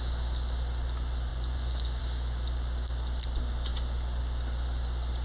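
A few faint, scattered clicks of a computer keyboard and mouse over a steady low hum.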